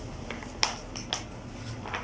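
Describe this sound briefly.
Paper booklet being picked up and its pages turned.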